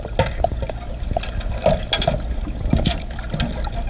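Water heard from under the surface of a pool: irregular bubbling and gurgling with scattered small clicks and knocks, over a steady low rumble.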